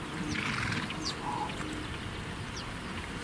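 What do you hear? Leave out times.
Flies and other insects buzzing.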